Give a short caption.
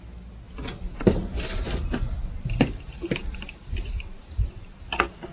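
Plastic handling noises: a half-gallon hand-pump garden sprayer's pump head fitted into its bottle and screwed down, with the jug set on the table. The result is a string of irregular clicks and knocks.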